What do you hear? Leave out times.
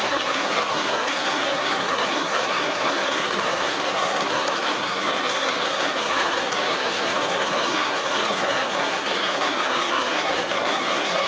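SXA55 CNC H-beam bevelling machine running, its milling cutter machining a bevel along the edge of a steel H-beam flange: a loud, steady machining noise with no breaks.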